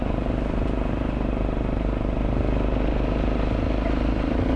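Dirt bike engine running steadily under way on a rough track, with no marked revving up or down.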